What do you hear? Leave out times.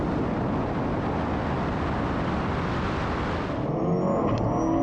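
A drag race pass heard first from inside the Tesla Model S Plaid: steady road and tyre noise under an engine note that rises and falls again and again, from the Hellcat Challenger's supercharged V8 running alongside.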